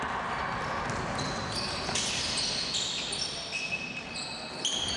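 Basketball game on an indoor court: sneakers squeaking sharply on the gym floor from about two seconds in, with the ball bouncing, over a steady din in the hall.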